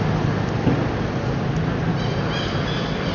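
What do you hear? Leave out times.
Outdoor ambience.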